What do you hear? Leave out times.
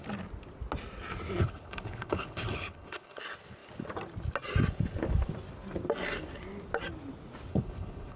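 Diced onion scraped off a wooden cutting board into a metal tray: rustling slides of onion pieces, broken by a few sharp knocks of the board and knife against the tray's rim.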